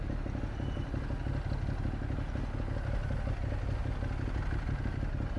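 2015 Ducati Monster 821's L-twin engine, fitted with an SC-Project exhaust, running steadily at low revs while the bike filters slowly between cars.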